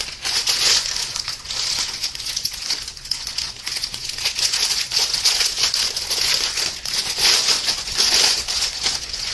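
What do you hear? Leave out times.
Clear plastic bag holding diamond-painting drills and a toolkit being handled and opened in the hands, crinkling continuously with dense, high crackles.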